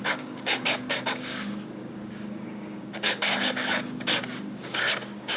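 Fine-point Sharpie felt-tip marker writing on lined notebook paper: short scratchy pen strokes in two clusters, with a pause of about a second and a half between them.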